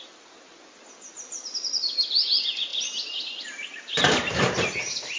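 Small birds chirping in short, quick, up-and-down calls over a faint background hiss. About three and a half seconds in, a brief noisy burst cuts across them.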